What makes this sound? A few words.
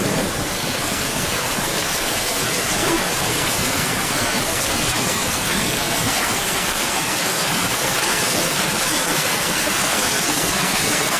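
rain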